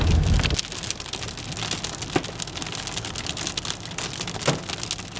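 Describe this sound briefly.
Heavy rain drumming on a car's windscreen and body, heard from inside the cabin, with scattered sharp taps of hailstones.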